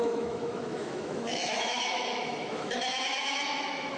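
A boy's voice through a stage microphone, giving a series of short, high calls, each about a second long, beginning about one and a half and three seconds in.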